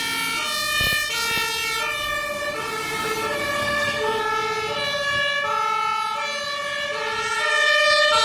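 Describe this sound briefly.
Scania P 360 fire truck's diesel engine running.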